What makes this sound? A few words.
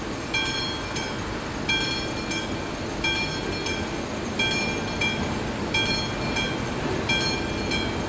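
crossing bell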